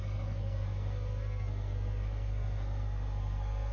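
Yacht's onboard generators running with a steady low hum.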